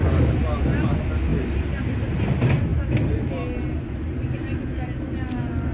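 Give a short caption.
London Underground District line train running at speed, heard from inside the carriage.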